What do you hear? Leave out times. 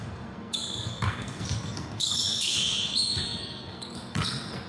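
Basketball dribbled on a gym floor in a large hall, the bounces coming in runs, with short high-pitched sneaker squeaks in bunches as the players cut and drive.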